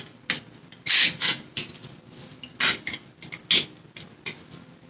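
Hard plastic parts of a Dyson Cinetic Big Ball vacuum cleaner clicking and knocking together as they are handled and fitted by hand during reassembly. The clicks come irregularly, a few louder ones about a second in and near three seconds.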